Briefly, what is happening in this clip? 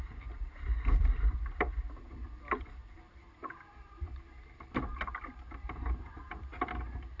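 Wind buffeting the microphone in strong gusts and water rushing along the hull of a Tripp 37 sailboat under way, with scattered knocks and clicks.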